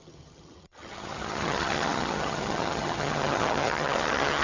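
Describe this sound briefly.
Sea and wind rushing past a sailing yacht under way on open ocean.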